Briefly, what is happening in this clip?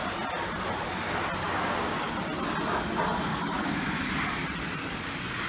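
Pressure-washer jet spraying into a tractor's hydraulic oil cooler and onto concrete.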